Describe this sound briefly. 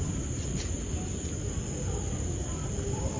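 Chorus of night insects keeping up one steady high-pitched trill, over a low rumble of background noise.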